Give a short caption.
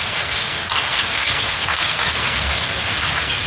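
Steady rain falling on corrugated metal roofs and a wet concrete yard, with scattered close drips.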